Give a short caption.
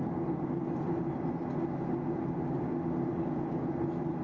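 Steady in-flight cabin noise of a Ryanair Boeing 737-800, heard from a window seat over the wing: the even drone of its CFM56-7B turbofan engines and airflow, with a thin steady whine above it.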